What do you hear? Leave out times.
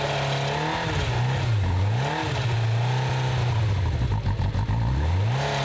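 Motorcycle engine running unevenly, its revs rising and falling several times and sagging low as it threatens to stall while the throttle is worked to keep it going. The owners suspect a fuel-supply fault at the fuel tap.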